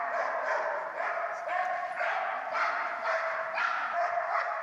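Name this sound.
dog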